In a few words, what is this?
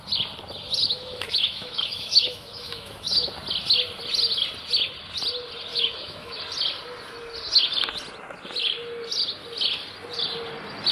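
birds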